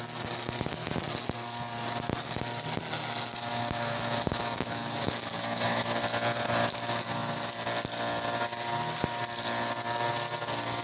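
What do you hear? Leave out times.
Europa Hilt EH4300 (TB43) backpack brush cutter's two-stroke engine running at steady high revs, spinning a 2.4 mm nylon-line trimmer head through grass.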